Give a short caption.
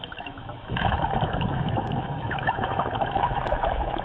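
Scuba regulator exhaust bubbles heard underwater.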